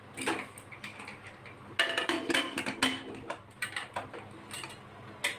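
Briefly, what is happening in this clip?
Metal clanks and clicks of an aluminium pressure cooker's lid being set on and locked shut, with the whistle weight fitted onto its vent.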